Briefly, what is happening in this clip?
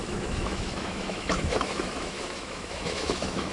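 Mountain bike riding down a dirt singletrack: tyres rolling over dirt with frequent clattering knocks and rattles from the bike over bumps, under steady wind rush on the microphone.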